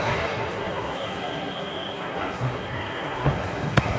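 Boxing-hall crowd murmur with a few dull thumps from the boxers on the ring canvas near the end.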